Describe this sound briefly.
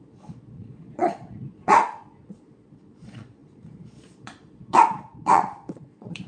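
Chihuahua barking.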